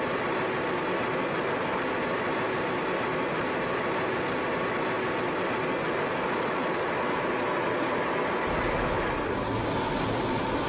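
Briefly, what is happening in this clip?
Jet aircraft in flight, heard from inside the aircraft.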